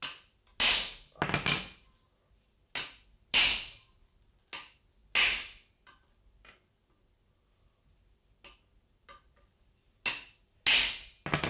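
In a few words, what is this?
hammer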